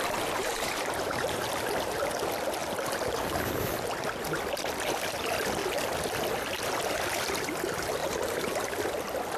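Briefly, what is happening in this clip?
River current flowing steadily around a wading angler, with a few faint splashes and ticks.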